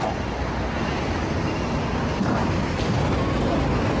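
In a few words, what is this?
traffic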